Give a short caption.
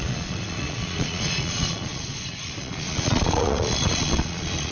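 A train passes at close range, its wheels squealing against the rails over a steady rumble and clatter of wheels on track.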